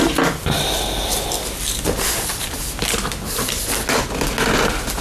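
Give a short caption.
Packaging being handled and unpacked.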